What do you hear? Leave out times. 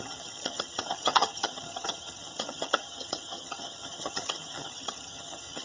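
Tarot cards being shuffled and handled: a run of quick, irregular soft clicks and flicks as the cards slide and tap against each other, a few a little louder than the rest.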